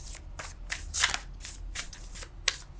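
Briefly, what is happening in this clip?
A tarot deck being shuffled by hand.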